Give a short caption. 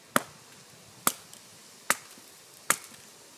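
Batoning: a wooden baton knocking on the spine of an Ed Martin MK7 bushcraft knife whose blade is set against an upright stick.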